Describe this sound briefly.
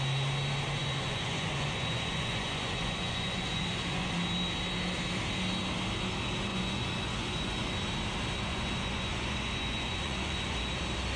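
Steady jet whine and rushing noise from a Boeing 747-400 on pushback, with a thin high steady tone.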